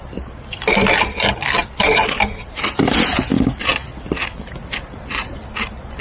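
Crunchy chewing of a rice-bran pickled cucumber (nukazuke). Loud, crisp crunches come for the first few seconds, then fainter chews at an even pace, about two a second.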